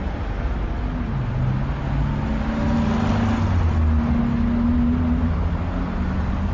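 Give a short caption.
City street traffic: a steady rumble of car engines and tyre noise as cars drive through a busy intersection. It swells each time a single car passes close by.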